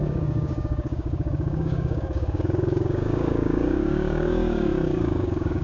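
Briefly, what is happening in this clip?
Single-cylinder dirt bike engine idling with a fast, even thumping.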